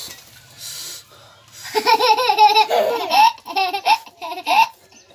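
A young child laughing: a run of quick, high-pitched laughs starting about one and a half seconds in and lasting about three seconds, with softer breathy sounds before it.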